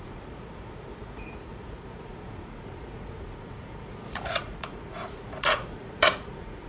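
A run of about six sharp mechanical clicks about halfway in, over a faint steady machine hum, from hands working the controls of a small metal lathe as a boring bar is set up.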